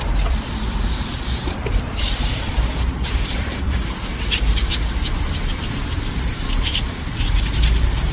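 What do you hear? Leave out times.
Aerosol spray paint can hissing as it sprays paint onto a wall, in bursts of varying length with many brief breaks. A low rumble runs underneath.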